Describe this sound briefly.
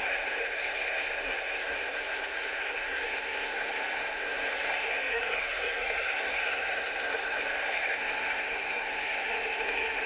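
Radio-controlled scale Cat 966 wheel loader running: a steady high whine from its electric drive and hydraulics. Lower tones slide up and down as it drives and works the bucket.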